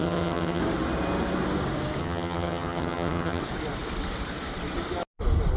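Street noise of halted traffic on a bridge, a steady rumble of vehicles, with people's voices talking in the background. The sound cuts out completely for a moment near the end.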